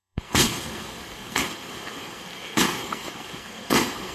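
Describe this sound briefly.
Chopping strikes of a blade cutting through the stems of forest undergrowth.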